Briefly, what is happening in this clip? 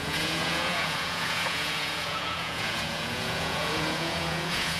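Ford Mondeo hatchback driven hard through tight turns on wet tarmac: the engine revs climb and fall repeatedly with the throttle over a steady wash of tyre hiss and skidding on the wet surface.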